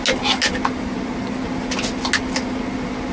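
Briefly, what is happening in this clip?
Plastic housing parts of a dismantled steam iron being handled and set on a tabletop: scattered light clicks and knocks.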